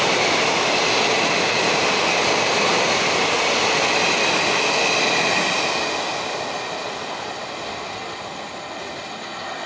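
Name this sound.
train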